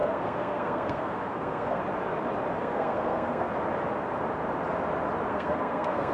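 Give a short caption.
Steady, even outdoor background noise with no distinct events.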